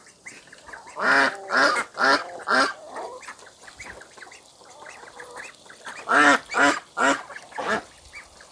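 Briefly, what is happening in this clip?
Domestic ducks quacking in quick runs of several loud calls.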